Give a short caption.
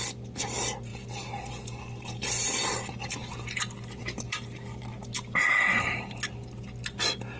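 A man slurping instant cup noodles and chewing them.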